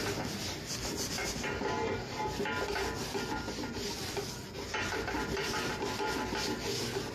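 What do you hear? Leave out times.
Abrasive pad rubbing over an engraved metal wheel hub in quick back-and-forth strokes: a continuous dry scratching with a few brief pauses. The pad is scuffing back the raised carving so the blackened background stays dark.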